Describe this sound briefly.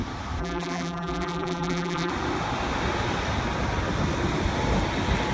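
First Great Western Class 150 Sprinter diesel multiple unit passing along the platform.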